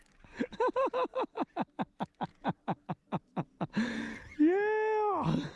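A bird calling from the mangroves: a fast run of about fifteen short rising-and-falling hooting notes, then one longer drawn-out note and a few short ones after it.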